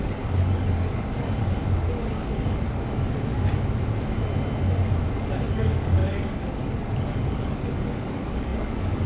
neoscenes: backstage door, Angel Place
Sydney NSW, Australia